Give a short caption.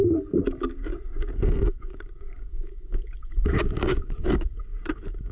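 Muffled underwater sound through a submerged camera.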